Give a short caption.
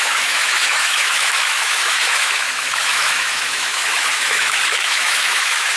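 Small waves of shallow seawater lapping and washing over a sandy beach, a soft hiss that swells and eases with each wash.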